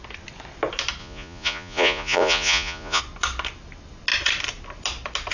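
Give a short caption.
Ratchet and torque wrench clicking in short quick runs as the timing cover bolts are run down and torqued to 45 inch-pounds, with brief pauses between bolts.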